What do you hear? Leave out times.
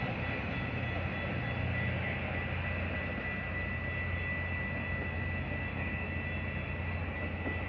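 Metra diesel commuter train pulling away, its rumble slowly fading as it recedes down the line.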